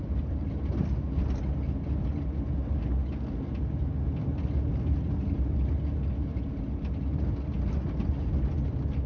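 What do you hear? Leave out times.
Camper van driving along a narrow rough lane: a steady low rumble of engine and tyres as heard from inside the cab.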